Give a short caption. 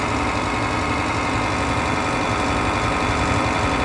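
Heat pump outdoor unit running: the compressor and condenser fan make a steady machine hum with several held tones, a noise the title puts down to the compressor.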